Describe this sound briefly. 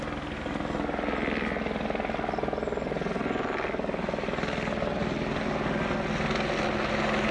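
Helicopter overhead lifting a mast slung on a long line, its rotor beating in a steady rapid pulse, growing gradually louder.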